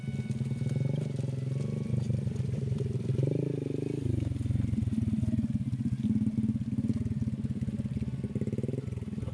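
Small motorcycle engine running under load as the bike, laden with sacks of corn, rides a muddy field track; the engine speed rises and shifts about three to four seconds in.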